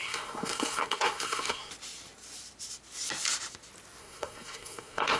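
Stiff white cardstock being folded along its score lines and pressed flat, with a string of short dry rubbing and sliding strokes of paper and a bone folder on a wooden tabletop; the sharpest strokes come about half a second in and near the end.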